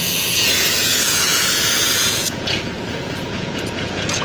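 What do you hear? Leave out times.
Gas welding torch hissing as its flame heats a steel motorcycle side stand while a lever is welded on, the hiss swelling and easing as the torch is worked.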